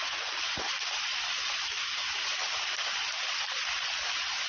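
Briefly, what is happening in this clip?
Light rain falling in woodland: a faint, steady patter on wet leaves and leaf litter, with a few single drops ticking now and then.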